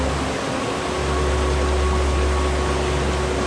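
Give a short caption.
Steady rush of a mountain stream's flowing water.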